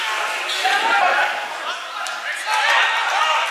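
Footballers shouting calls to one another across the pitch during play, their voices carrying and echoing in the open ground, with the odd thud of the ball being kicked.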